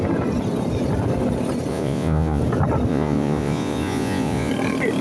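Motorcycle engine running steadily at road speed, heard from the moving bike, with road noise.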